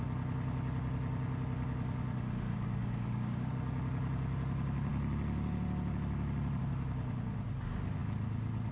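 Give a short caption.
Abbot FV433 self-propelled gun's Rolls-Royce K60 multi-fuel engine running steadily.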